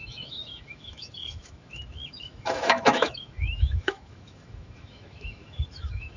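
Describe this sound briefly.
Small birds chirping and calling over and over.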